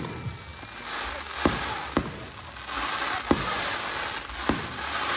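Fireworks going off overhead: small aerial shells launching and bursting. About five sharp bangs come at irregular gaps of roughly one second, with a steady hiss between them.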